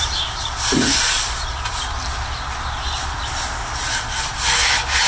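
Paintbrush strokes laying thinned white paint onto the slats of an unfinished wooden crate: a soft, repeated swish of bristles dragged over wood, louder near the end.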